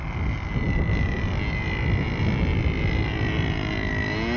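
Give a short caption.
A radio-controlled P-47D Thunderbolt model flying overhead on its MVVS 26cc petrol engine.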